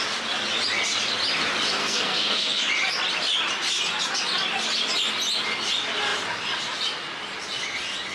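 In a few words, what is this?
birds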